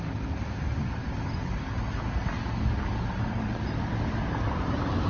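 Steady low rumble of outdoor background noise with a faint hiss above it, unchanging throughout.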